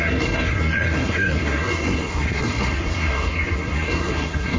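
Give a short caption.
Freight cars of a passing CN freight train rolling by close at hand.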